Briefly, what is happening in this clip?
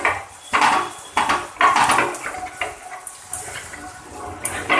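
Raw fish pieces being rubbed and turned by hand on a steel plate to coat them with turmeric and salt, with repeated clinks and taps against the metal plate.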